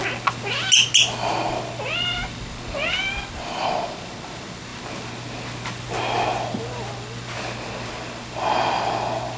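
Young black Bombay-type cat giving a few short chirping meows that rise in pitch, carrying a toy in her mouth the way a mother cat carries a kitten. About half a second in, two short sharp squeaks from a squeaky toy, the loudest sounds.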